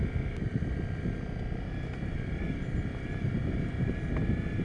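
Honda CRF250 Rally's single-cylinder engine running under engine braking on a downhill dirt track, with an uneven low rumble and wind noise on the microphone.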